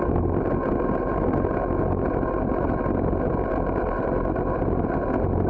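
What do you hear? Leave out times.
Steady loud rumble of wind and road noise on a bicycle-mounted camera while riding, with a faint continuous whine above it and no distinct events.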